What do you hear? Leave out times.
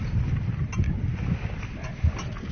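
Pontoon boat's outboard motor running at low speed, a steady low hum under wind buffeting the microphone.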